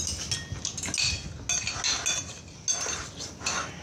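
Metal spoons clinking and scraping against plates and bowls as several people eat, in short irregular clinks.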